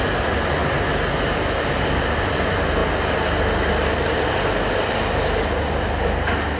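Train rolling along the track: a steady, even rumble and rush that eases off a little near the end as it draws away.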